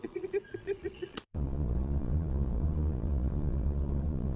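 Short bursts of voices, then, about one and a half seconds in, a steady low rumble of road and engine noise heard inside a car's cabin.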